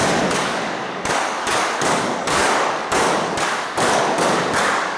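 A ragged volley of revolvers fired into the air with blanks, about a dozen sharp shots overlapping over five seconds, each ringing on in the reverberant hall.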